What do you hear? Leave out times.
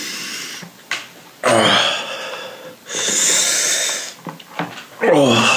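A man breathing hard in long, hissing breaths and blowing out through pursed lips.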